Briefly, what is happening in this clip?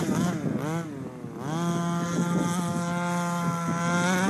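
Small two-stroke petrol engine of an HPI Baja 5B 1/5-scale RC buggy revving up and down again and again as it is driven around, with a high buzzing note.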